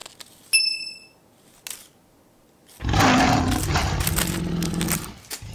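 A short, bright ding about a second in. Then, about three seconds in, a loud, rough rumbling noise lasting about two seconds as a cat lunges at a pompom wand toy right beside the microphone.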